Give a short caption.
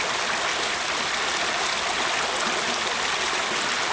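Shallow rocky stream running over stones in small riffles: a steady, even rush of water, more splash than rumble, with no breaks.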